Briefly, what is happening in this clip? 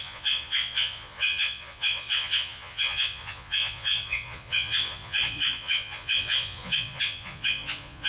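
Japanese green woodpecker nestlings begging from the nest cavity.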